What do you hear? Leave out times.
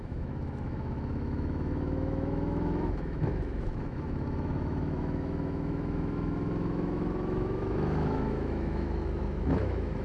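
Yamaha MT-07's parallel-twin engine and exhaust under a riding load, the revs climbing and dropping again and again as it pulls through the gears.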